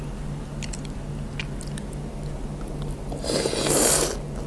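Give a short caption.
Close-miked mukbang eating of asinan sayur: wet chewing and crunching of pickled cucumber and cabbage, with small clicks of the wooden spoon and fork.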